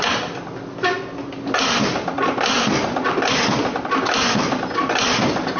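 Plastic zip tie being ratcheted tight around a lawn mower's operator-presence bail lever and handle, a run of short rasping zips about two a second, to hold the lever down.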